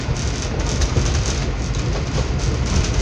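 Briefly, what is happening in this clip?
Running noise of a moving train heard from on board: a steady rumble of wheels on the rails that grows slowly louder.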